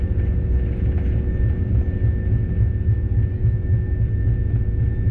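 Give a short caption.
An airliner's jet engines heard from inside the cabin while the plane rolls on the ground: a steady low rumble with a constant high whine.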